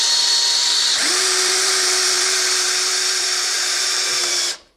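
Cordless drill-driver running steadily, driving a narrow-headed floorboard screw at about 45 degrees through the tongue of a planed floorboard. Its whine shifts in pitch about a second in and cuts off abruptly near the end.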